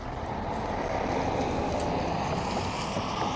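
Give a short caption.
A car driving past.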